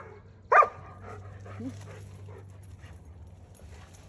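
A dog barking twice: two short, sharp barks, the second just under a second after the first, then only faint background sounds.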